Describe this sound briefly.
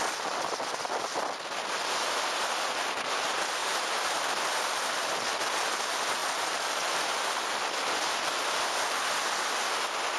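Steady rush of wind buffeting the microphone of a camera on a moving motorcycle, drowning out the engine.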